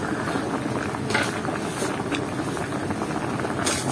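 Pot of palo broth with chicken feet boiling: a steady bubbling, with a few brief pops and crackles from bursting bubbles.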